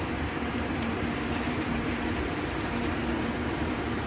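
Moving walkway running: a steady low rumble with a faint hum.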